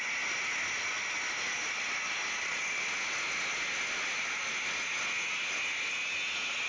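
Electric angle grinder cutting through the steel rods of a pig-panel fence, trimming off their protruding ends. A loud, steady, high-pitched grinding whine.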